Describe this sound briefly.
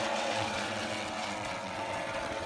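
A pack of MotoGP racing motorcycles passing at race speed, several high-revving four-stroke engines sounding together, their pitches overlapping and rising and falling as the riders shift gears.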